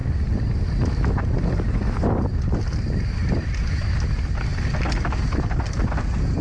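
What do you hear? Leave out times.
Wind buffeting the camera microphone with a loud, steady rumble while a mountain bike rolls down a dirt singletrack, its tyres and frame giving frequent short knocks and rattles over the bumps.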